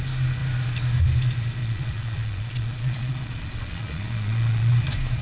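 ATV engines idling steadily, a low even hum with no revving.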